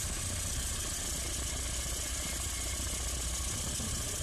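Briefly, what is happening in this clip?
Vibrating mini ball mill running: a steady low hum from its vibrator motor under the dense rattle of manganese steel balls grinding dry quartz tailings inside the steel drum.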